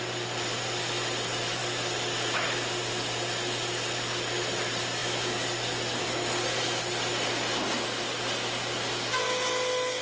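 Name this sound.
board edger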